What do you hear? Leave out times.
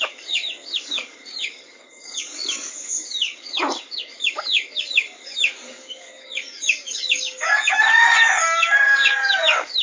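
Month-old chicks peeping in rapid, continuous high cheeps while they and the hen peck at rice on concrete, with a few sharp taps.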